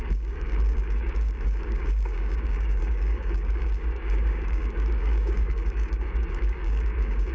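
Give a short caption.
Steady, loud wind buffeting on the microphone of a bike-mounted camera, with the hum of tyres rolling on asphalt as the bike rides along at speed.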